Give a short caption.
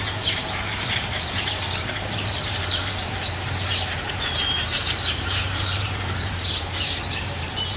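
Small birds chirping.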